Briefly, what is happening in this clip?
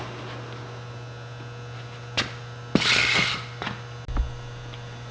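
Steady low electrical hum.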